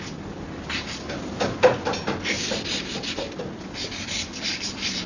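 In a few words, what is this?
pen on paper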